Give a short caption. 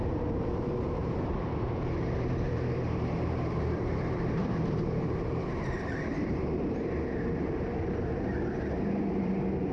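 Go-kart engine running at race pace, its pitch rising and falling.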